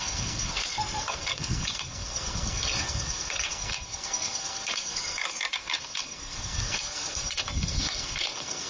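Metal lug wrench socket clinking on chrome lug nuts of a mag wheel as the nuts are fitted and turned: irregular sharp metallic clicks and clanks, a few with a short high ring, over low handling rumble.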